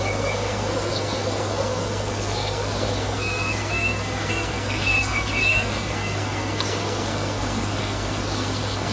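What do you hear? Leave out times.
Small birds chirping in short, rapid trills and twitters, repeated throughout, over a steady wind noise with a constant low rumble.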